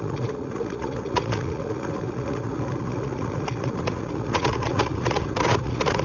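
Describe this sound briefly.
Steady rumble and rattle of a bike riding along a lane, with many short sharp clicks throughout.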